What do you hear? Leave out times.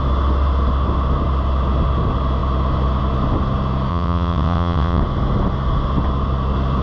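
Can-Am Spyder three-wheeled motorcycle running steadily at road speed: a low engine hum under steady wind noise across the windscreen.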